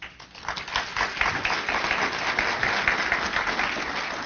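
Audience applauding: a few scattered claps about a quarter second in quickly swell into full, steady applause, which starts to thin out near the end.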